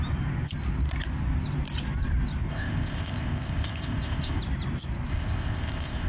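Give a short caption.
A small bird chirping in a quick series of short, falling high notes. A few sharp clicks come from tarot cards being handled, over a steady low hum.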